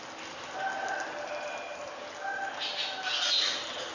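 Thick oyster-sauce-based stir-fry sauce bubbling and popping in a small saucepan as a silicone spatula stirs through it.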